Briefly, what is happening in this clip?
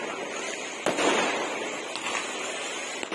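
Aerial fireworks bursting and crackling, with repeated sharp bangs.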